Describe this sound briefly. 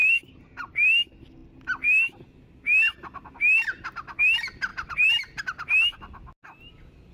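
Grey francolin calling.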